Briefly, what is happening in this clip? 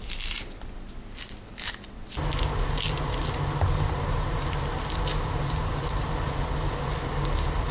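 Thick rind of a Hallabong (dekopon) citrus being torn off by hand: irregular sharp crackling tears and snaps of peel.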